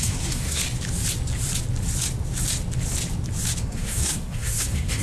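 Soft-tissue scraping tool drawn over oiled skin in repeated short strokes, about two a second.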